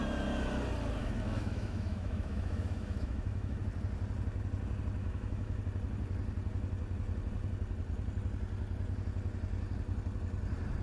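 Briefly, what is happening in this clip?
ATV engine running under load on a trail, most likely the rider's own CFMoto X8 V-twin.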